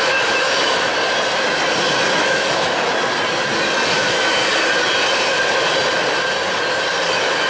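Empty taconite ore cars of a freight train rolling past at speed: a steady rushing rattle of steel wheels on rail, with a faint steady whine above it.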